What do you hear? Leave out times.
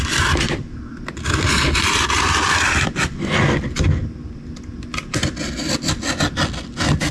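Cardboard shipping box being opened by hand: a hobby knife scraping and cutting through packing tape, with cardboard rubbing and tearing and irregular knocks as the box is turned over. The scrapes come in uneven bursts.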